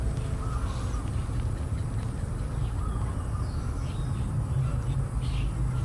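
Outdoor ambience: a steady low rumble with a few faint, scattered bird calls.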